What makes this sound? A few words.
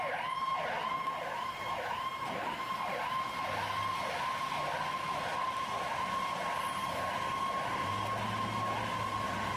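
siren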